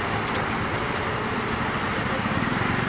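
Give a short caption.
Motorcycle engine running at low speed as the bike rolls slowly over a wet street, under a steady hiss.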